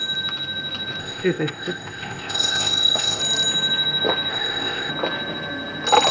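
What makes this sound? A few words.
telephone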